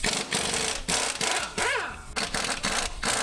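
Pneumatic impact wrench hammering in several short bursts, undoing the lug nuts on a pickup truck's rear wheel.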